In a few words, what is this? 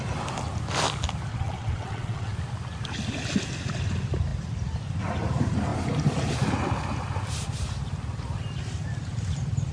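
water splashing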